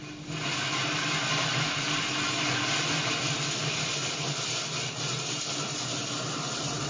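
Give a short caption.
Monsieur Cuisine Connect food processor blades chopping dry biscuits into crumbs. It starts with a short click.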